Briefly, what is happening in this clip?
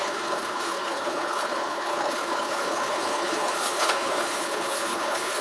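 Knife scoring a cooked masa sope on a wooden cutting board: quiet scraping and cutting with a few small clicks, over a steady hum.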